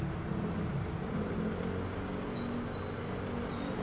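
Pickup truck engine running steadily with a low hum.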